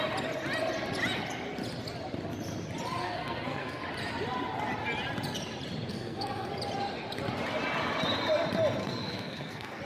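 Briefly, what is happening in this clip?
Basketball being dribbled on a hardwood gym floor during a game, with a few short high squeaks and indistinct shouts and chatter from players and spectators echoing in the large hall.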